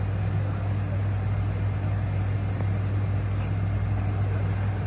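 Schutte 305 Linear CNC tool and cutter grinder running in its enclosure: a steady deep hum with an even rushing noise over it.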